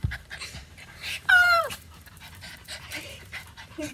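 Small dog panting close to the microphone while being hugged, with a short high whine that drops in pitch at its end about one and a half seconds in.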